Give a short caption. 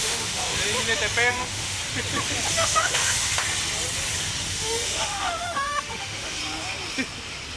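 Several people talking and calling out in short, scattered bursts over a steady low rumble and hiss.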